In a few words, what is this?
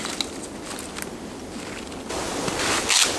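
wood sawing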